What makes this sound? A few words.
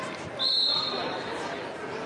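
whistle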